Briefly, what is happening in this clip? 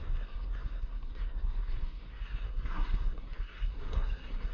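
Wind buffeting the microphone over open sea water, a steady low rumble.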